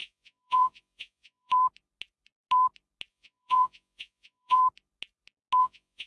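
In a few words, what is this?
countdown timer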